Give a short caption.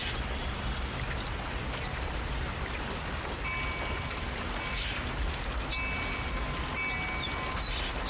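Steady rain falling, with a songbird singing three long bursts of rapid, high chirping notes and a few faint drawn-out whistles between them.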